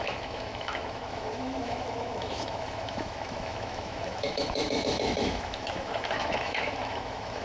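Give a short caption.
Mussel shells clinking and scraping as they are stirred in a pan with a metal spoon, over the steady hiss of a simmering sauce.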